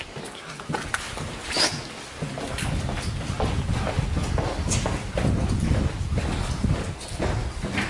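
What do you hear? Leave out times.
Footsteps on concrete stairs and floors, a person climbing a stairwell and walking through a corridor.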